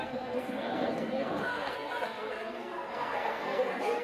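Many girls talking at once: indistinct overlapping chatter filling a large gym hall.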